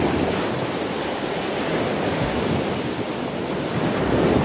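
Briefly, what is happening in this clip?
Wind buffeting the microphone outdoors.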